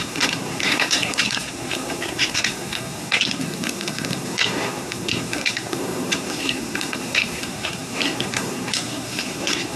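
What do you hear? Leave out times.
Plastic Transformers Masterpiece action figure being transformed by hand: irregular sharp clicks and snaps of its joints and panels being moved and locked into place.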